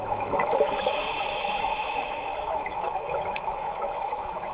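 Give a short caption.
Scuba diver breathing through a regulator underwater: a hissing inhale.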